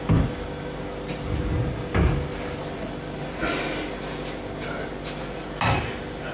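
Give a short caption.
Three sharp knocks and clicks of kitchen utensils.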